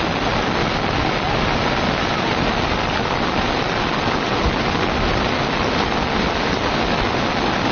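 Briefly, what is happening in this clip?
Heavy downpour of monsoon rain: a steady, even hiss of rain falling on floodwater.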